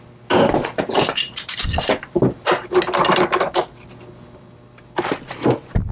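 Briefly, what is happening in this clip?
Socket ratchet clicking in quick runs as bolts are worked loose, between metallic clinks and scrapes of tools and parts being handled.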